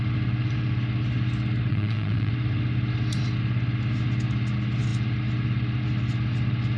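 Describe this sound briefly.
A steady low hum with a few pitched tones in it, unchanged throughout, with faint, scattered light clicks and taps of small plastic model parts being handled.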